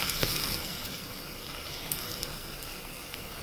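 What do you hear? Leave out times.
Coconut oil sizzling around a bread-dough gulab jamun ball deep-frying in a small steel pan: a faint, steady frying hiss with a few light ticks.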